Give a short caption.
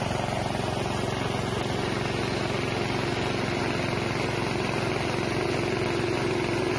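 Small 6.5 hp single-cylinder air-cooled engine running steadily, driving a mini rice-milling machine.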